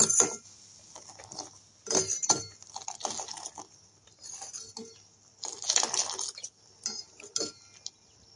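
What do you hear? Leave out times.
Steel ladle scooping milk tea and pouring it back into a stainless steel pot to froth it: repeated clinks of ladle on the pot rim and sides, between splashing pours of liquid.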